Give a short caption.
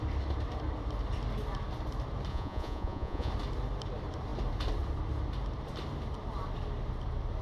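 Cabin sound on the upper deck of a KMB Alexander Dennis Enviro500 MMC double-decker bus: the Cummins L9 diesel engine and ZF EcoLife automatic gearbox running under way, a steady low drone whose pitch shifts as the bus drives on and slows to a stop.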